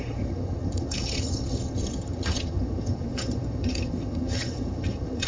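Tape being peeled off a person's mouth in a few short tearing tugs, with a sharp click near the end, over a steady low hum.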